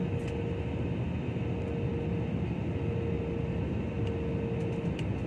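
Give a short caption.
Steady roar of a jet airliner in flight as heard inside the cabin: engine and airflow noise.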